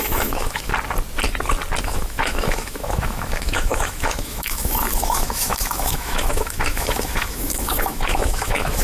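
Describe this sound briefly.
A person chewing a mouthful of food close to a clip-on microphone, heard as a dense, irregular run of short mouth clicks.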